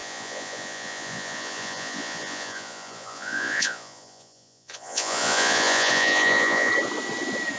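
Tescom TD121-K hair dryer running: a steady high motor whine over rushing air. A little after three seconds in the pitch sags, a switch clicks and the motor winds down to silence. About a second later a second click starts it again, and the whine rises back to full speed with the air rush at its loudest for a couple of seconds.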